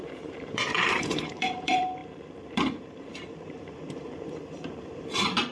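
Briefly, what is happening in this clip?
A series of sharp knocks and clinks of hard objects being handled.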